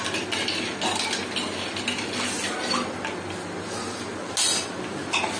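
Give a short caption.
Spoon clinking and scraping in a clay pot as the spiced pani puri water is stirred.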